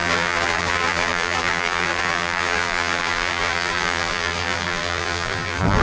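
Rainstorm imitated by a choir with palms and fingers: a dense patter of many hand claps and finger snaps that slowly thins and softens, then, about five and a half seconds in, swells suddenly into a loud, heavy downpour with a deep rumble underneath.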